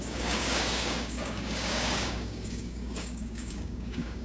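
A tall carpeted cat tree being shifted and nudged into place by hand: rustling and scraping, with several light, sharp clinks scattered through.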